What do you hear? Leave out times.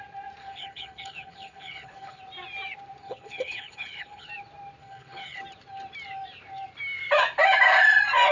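Chickens in a coop.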